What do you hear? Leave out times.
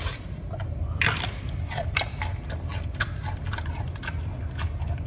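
Giant panda biting and chewing a piece of bamboo: an irregular run of crisp crunches and snaps.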